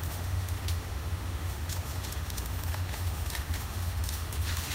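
A German Shepherd chewing a piece of raw New York steak, with irregular wet smacks and squishes, over a steady low hum.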